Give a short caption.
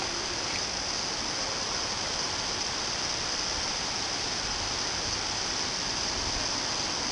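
Steady high-pitched hiss throughout.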